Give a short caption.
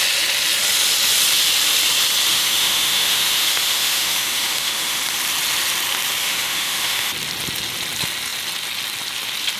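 Teriyaki-glazed king salmon fillet sizzling in a nonstick frying pan.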